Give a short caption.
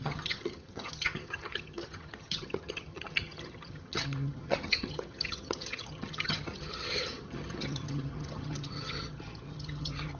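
Close-miked chewing and mouth sounds of a man eating rice with chicken gizzard curry by hand, with irregular sharp clicks from his fingers mixing the rice on a steel plate.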